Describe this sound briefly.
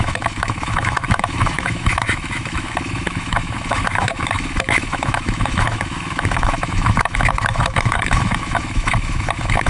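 Yamaha YZ450F single-cylinder four-stroke dirt bike engine running as it is ridden over a rough, rocky trail, with frequent knocks and rattles from the bumps.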